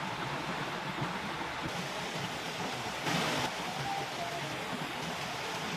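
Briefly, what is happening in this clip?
Small waterfall and stream water rushing steadily.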